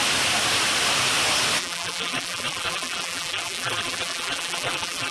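Heavy monsoon downpour: a loud, steady hiss of rain falling on the ground and road.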